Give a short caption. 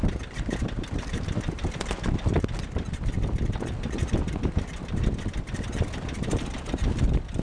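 Vehicle driving slowly over a rough, stony mountain track, heard from inside: a low engine and tyre rumble with constant jolts and knocks from the rocks.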